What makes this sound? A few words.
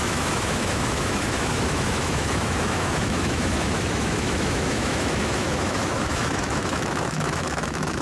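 firecrackers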